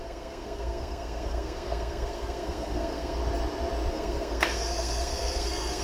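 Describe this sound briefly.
Steady hum of a LaserStar pulsed laser welder running.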